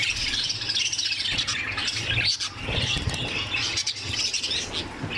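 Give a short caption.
A large flock of budgerigars in a breeding aviary chattering, warbling and chirping all at once, many birds overlapping without a break. A faint steady low hum runs underneath.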